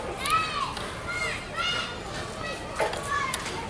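Young children's high-pitched voices calling out, a few short rising-and-falling cries over a background of outdoor noise.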